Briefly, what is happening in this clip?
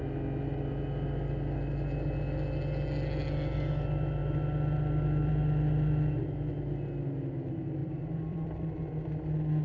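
BMW race car's inline-six heard from inside the cabin under full throttle, the revs climbing through the gears with brief breaks at each upshift and reaching about 5,800 rpm.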